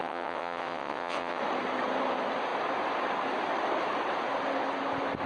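Steady rushing noise of running water, with a short louder burst near the end.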